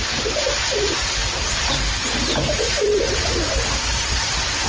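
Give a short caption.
Ground meat, onion and tomato sauce sizzling faintly in a frying pan while a silicone spatula stirs it.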